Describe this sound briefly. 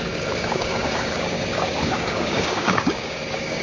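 Muddy shallow water splashing and sloshing as someone wades and gropes through it by hand.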